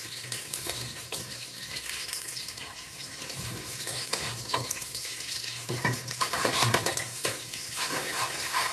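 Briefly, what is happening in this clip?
Vermicelli, onions and rice frying and sizzling in a pot while being stirred with a spoon, with scattered knocks of utensils against the pots. The loudest clatter.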